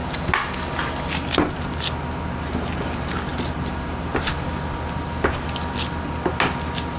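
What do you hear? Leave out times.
Pizza dough being divided with a plastic bench scraper and shaped by gloved hands: irregular sharp taps and scrapes of the scraper on the work tray, with the dough pressed and handled, over a steady background hum.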